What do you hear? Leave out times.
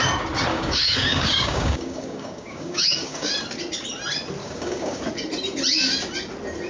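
Caged canaries chirping in short high calls and fluttering their wings inside wire cages, with sharp clicks and rustling throughout.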